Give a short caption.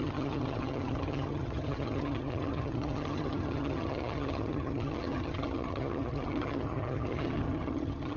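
2019 Trek Roscoe 8 hardtail mountain bike rolling fast down a dirt trail: a steady drone from the tyres and coasting drivetrain, with low wind rumble on the chest-mounted camera and scattered rattles and ticks as the bike goes over bumps.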